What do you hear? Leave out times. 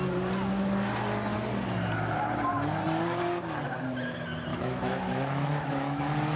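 Several pre-1976 banger racing cars' engines revving hard together, their pitches rising and falling as the cars push and ram one another on the dirt track.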